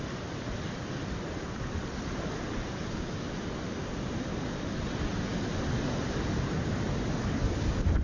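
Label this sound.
river rapids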